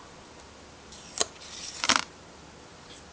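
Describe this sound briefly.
Small stickers being handled on a paper planner page.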